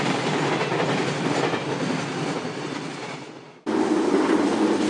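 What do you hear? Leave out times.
Freight train of mostly empty container flatcars, hauled by an EF210 electric locomotive, rolling past at speed, its wheels clattering steadily over the rail joints.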